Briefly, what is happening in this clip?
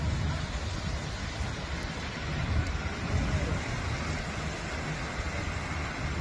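Street traffic on rain-soaked, flooded city roads: a steady wash of car and tyre noise on wet pavement, with people's voices in the background.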